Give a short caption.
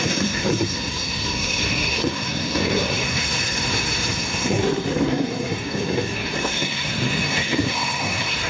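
Freight train of flatcars loaded with steel coils rolling past as it rounds a curve, its wheels squealing steadily in several high tones over the low rumble of the cars.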